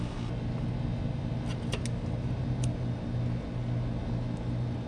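Steady low hum of air-conditioning equipment running, with a few light clicks about one and a half and two and a half seconds in.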